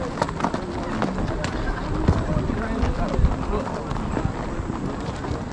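Horses walking on a dirt trail: scattered hoof strikes and tack clicks, with indistinct voices of nearby riders.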